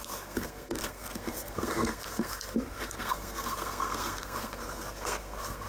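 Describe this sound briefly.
Craft knife blade scraping and cutting along the seam of a BMW remote key's plastic shell.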